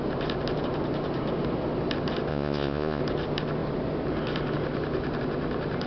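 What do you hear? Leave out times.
Aquarium running: a steady hiss of circulating water with irregular small ticks and pops, like air bubbles breaking at the surface.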